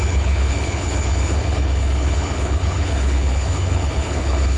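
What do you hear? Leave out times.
Train rolling past: a loud, steady heavy rumble with thin high whines held over it.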